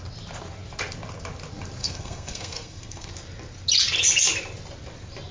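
Budgerigar wings flapping in one short flurry about three and a half seconds in, over faint scattered clicks and scratches.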